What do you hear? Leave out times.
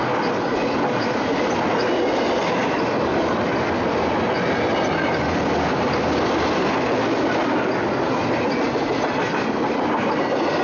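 Freight train cars rolling past at close range.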